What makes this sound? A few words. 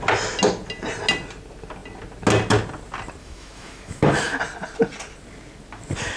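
handling noise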